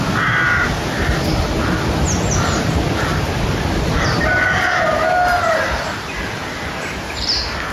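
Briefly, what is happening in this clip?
Distant bird calls.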